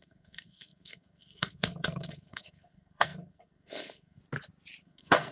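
Trading cards and pack wrappers being handled on a table: scattered short rustles, slides and crisp clicks with pauses between them.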